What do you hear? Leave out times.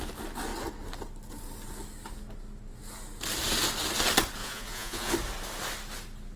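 Rustling and crinkling of plastic packing bags and cardboard as parts are handled inside a shipping box, coming and going unevenly.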